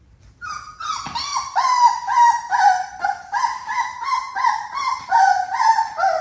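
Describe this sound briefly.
Three-week-old American Bully puppy whining.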